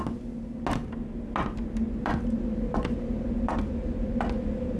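A woman's footsteps pacing back and forth, slow and even, about three steps every two seconds, over a steady low hum.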